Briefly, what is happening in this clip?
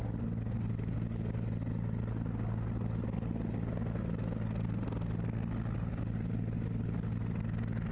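Bell 412 four-bladed turbine helicopter running with its rotor turning, a steady low rotor hum under a high turbine whine.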